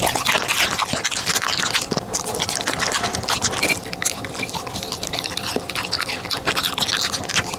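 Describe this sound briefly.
A corgi chewing and crunching raw food off a plate, with many irregular crisp bites.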